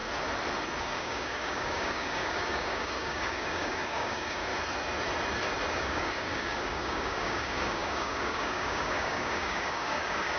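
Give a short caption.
Engine-room noise of a 12,740 hp Burmeister & Wain / MAN two-stroke slow-speed marine diesel running at slow speed: a steady, dense mechanical din over a low rumble.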